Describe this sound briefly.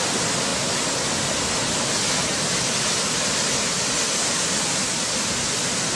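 Mud and debris flow rushing down a stone-lined channel.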